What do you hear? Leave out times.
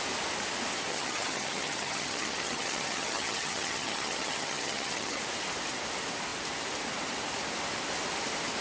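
Heavy rain pouring steadily onto pond water and the concrete pond walls: an even, unbroken hiss of dense rainfall.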